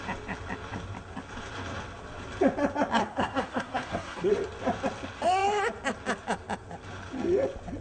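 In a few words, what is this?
laughter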